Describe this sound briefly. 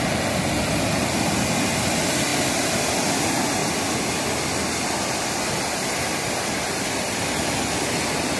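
Surf on a sandy beach: small waves breaking and washing up the sand as a steady rushing noise that swells and eases slowly.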